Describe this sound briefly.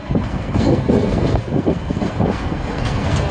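Freight train of container flat wagons loaded with empty bauxite containers rolling past: a steady rumble of steel wheels on the rails, with repeated clicks and knocks as the wheels pass over the track.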